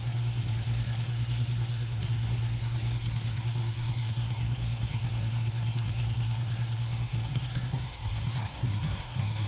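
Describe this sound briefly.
A Ford 3.0-litre V6 with a Holley four-barrel carburettor idling steadily.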